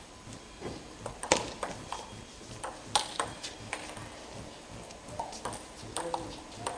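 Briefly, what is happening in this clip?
Table tennis rally: the celluloid ball clicks sharply off rubber paddles and the table in an irregular run of hits.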